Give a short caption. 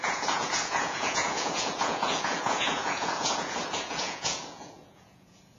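Audience applauding.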